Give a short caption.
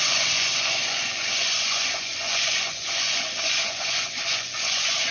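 Garden hose spray nozzle jetting water onto a plastic action figure over a tub.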